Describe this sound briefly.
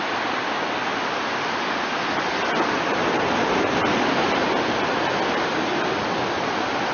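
Ocean surf breaking and foaming over a rock shelf: a steady rush of churning seawater.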